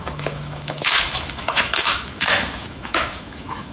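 A metal seafood tool cutting and cracking the hard shell of a king crab leg: a string of sharp snaps and clicks. The loudest come about a second in and again near two and a half seconds.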